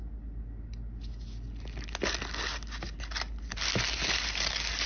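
Fingernails tapping on a hollow plastic L.O.L. Surprise ball, a sharp click about two seconds in, then crumpled wrapping paper crinkling and rustling as it is pulled out of the ball, loudest near the end.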